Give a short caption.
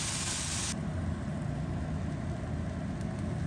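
Food sizzling in a frying pan, in two loud stretches over a steady low hum.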